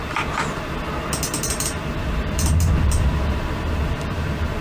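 Computer mouse clicking three times, then faint ticking of the mouse scroll wheel, with a soft low rumble about three seconds in.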